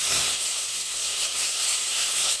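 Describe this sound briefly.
Chopped drumsticks, green beans and carrots sizzling in hot oil with onion and tomato in a cooking pot, a steady frying hiss.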